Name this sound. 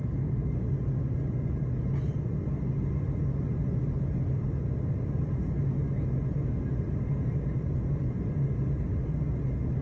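jet engine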